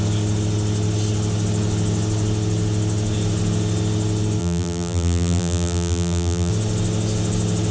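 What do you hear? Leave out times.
Gyrocopter engine and propeller running steadily in cruise flight, heard from inside the cockpit as a strong, even drone with a faint throb in it, over a rush of air.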